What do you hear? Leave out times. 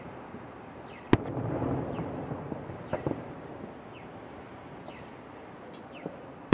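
Distant fireworks display.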